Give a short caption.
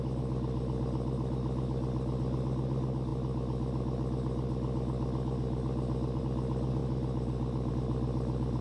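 2016 Dodge Challenger SRT Hellcat's supercharged 6.2-litre HEMI V8 idling steadily through its stock exhaust, still warming up after a cold start.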